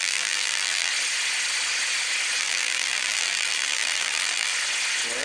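Electric drill motor running at a steady speed, spinning a five-gallon egg-beater-style paint mixer in a one-gallon can of paint. It starts suddenly and holds one even, loud pitch.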